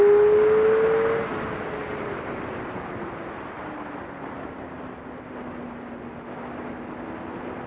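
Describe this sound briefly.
Yamaha sportbike engine heard from onboard at track speed, over wind rush.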